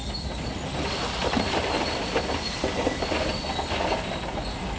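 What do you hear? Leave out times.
Heavy diesel earthmoving machinery working, its engine running steadily under dense metallic clanking and a thin high squeal.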